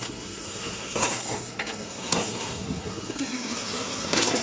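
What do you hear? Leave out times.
Homemade crank-driven log splitter running steadily on its electric motor, belt and gearbox.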